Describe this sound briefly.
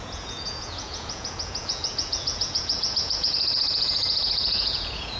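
Wood warbler singing: two long trills of rapidly repeated high notes that speed up and grow louder before stopping abruptly.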